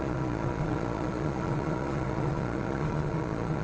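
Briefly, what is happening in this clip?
Small engine of a 13-horsepower high-pressure sewer jetter running steadily at constant speed, driving the jetting pump.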